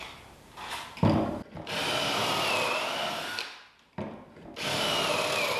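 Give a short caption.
Cordless drill boring pocket holes in plywood stretcher boards clamped in a pocket-hole jig.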